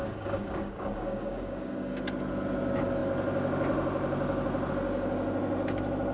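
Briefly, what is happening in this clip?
John Deere 120 excavator's diesel engine running.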